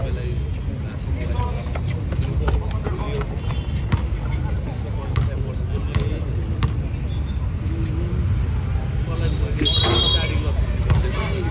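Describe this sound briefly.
A basketball bouncing on a hard outdoor court during live play, sharp irregular bounces, with players' and spectators' voices in the background.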